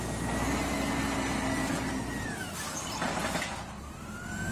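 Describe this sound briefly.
Automated side-loader garbage truck working its lift arm: the diesel engine revs up and settles again and again to drive the hydraulics, with a steady high hydraulic whine that bends down and back up as the arm cycles.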